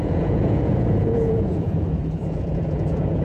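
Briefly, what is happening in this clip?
Cabin sound of a MAN NG313 articulated diesel city bus.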